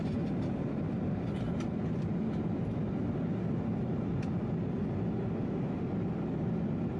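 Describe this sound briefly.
Steady cabin noise inside a Boeing 777-300ER airliner in flight: an even, unbroken rush strongest in the low range, with a few faint light clicks now and then.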